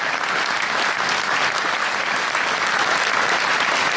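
Audience applauding: many hands clapping in a large hall, steady throughout.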